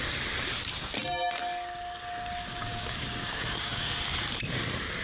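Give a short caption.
Skateboard wheels rolling over smooth concrete, a steady rumble and hiss.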